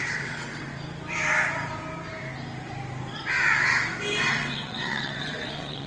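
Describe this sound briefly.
Crows cawing again and again in short harsh calls, over a low steady hum.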